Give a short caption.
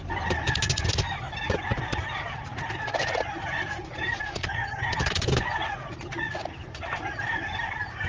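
Farmyard chickens clucking and a rooster crowing.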